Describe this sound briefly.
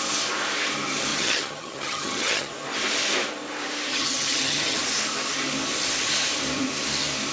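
Lovair Airfury high-speed hand dryer running at full blast: a loud, steady rush of air with a motor hum underneath. The air noise swells and dips a few times.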